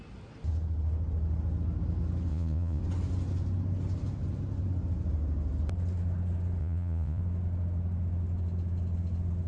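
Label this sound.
bus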